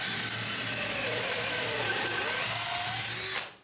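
AEG BS14 G3 Li 14-volt cordless drill-driver on its high-speed gear (1,700 rpm), boring a 10 mm bit into a wooden beam: a steady, loud motor whine with a lower tone that wavers as the bit cuts. It starts abruptly and stops about three and a half seconds in.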